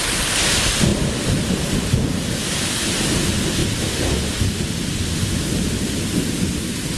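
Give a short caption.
Torrential rain pouring down steadily, a dense hiss, with a strong low rumble that swells and fades underneath it.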